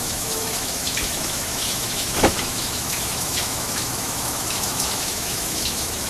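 A shower running with a steady, even hiss of spraying water. One sharp knock comes about two seconds in, and a few small clicks come near the end.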